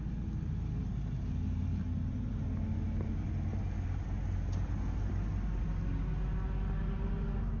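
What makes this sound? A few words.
race engines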